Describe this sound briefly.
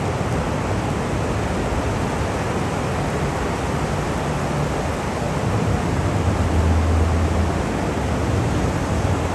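Steady rain, a dense even hiss.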